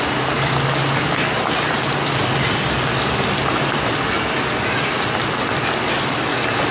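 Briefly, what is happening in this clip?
Pork sinigang broth boiling hard in a stainless steel pot.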